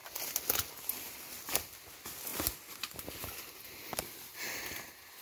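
Footsteps along an overgrown forest trail: irregular crunches and crackles of dry leaves and twigs underfoot, with rustling of plants brushed in passing.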